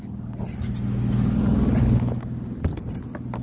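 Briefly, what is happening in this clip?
Yamaha 225 outboard motor running steadily with the boat under way, a low drone, with scattered sharp knocks and clicks over it.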